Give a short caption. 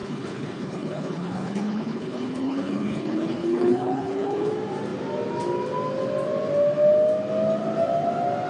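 Electric suburban train.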